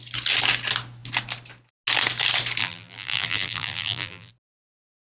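Foil trading card pack wrappers crinkling and tearing as packs are ripped open, in three bursts of a second or two each that stop about four and a half seconds in.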